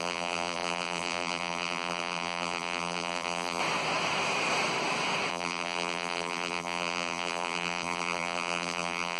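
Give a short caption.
Steady roar of airliner jet engines running on the airport, an even rushing noise with no change for the whole stretch.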